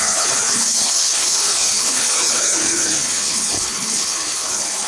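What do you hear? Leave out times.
Slices of beef sizzling on the wire mesh of a tabletop barbecue grill, a continuous hiss over a steady hum.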